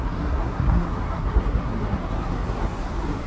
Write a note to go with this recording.
recording on a parking lot under the traffic road